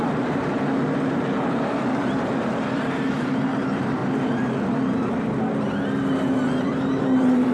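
NASCAR stock cars' V8 engines running as a line of cars circulates past under caution, a steady drone that swells slightly near the end.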